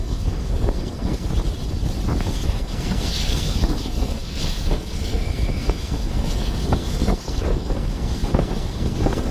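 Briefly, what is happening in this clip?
Steam-hauled passenger train running along the line, heard from outside a carriage window, with heavy wind buffeting the microphone.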